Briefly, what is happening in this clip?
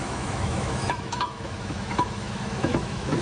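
A handful of short metal clinks and knocks as a rear trailing arm with its hub assembly is handled and lowered, over a steady hiss and low hum.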